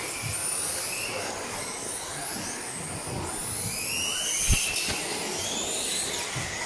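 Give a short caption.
Several electric off-road RC buggies racing, their motors making overlapping high whines that rise and fall as they accelerate and brake.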